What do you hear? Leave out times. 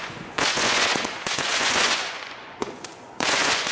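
Lesli 'Schnuffelhase' F2 consumer firework battery (80 g NEM) firing shot after shot, each a sharp pop with a hiss trailing off.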